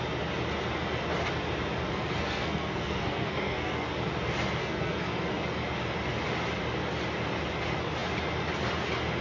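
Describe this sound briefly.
A steady, even rushing noise from a running machine holds throughout, with a few brief knocks scattered through it.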